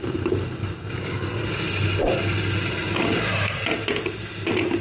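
Flat bean pods frying in oil inside a covered aluminium pressure cooker on a low gas flame, a steady sizzle muffled by the lid. Several sharp clicks and a knock come in the last three seconds.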